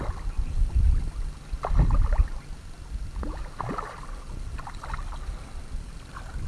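Water splashing and sloshing in short bursts as a hooked fish is played up to a landing net at the water's edge, over a steady low rumble of wind on the microphone.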